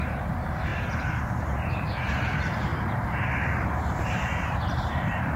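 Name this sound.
crow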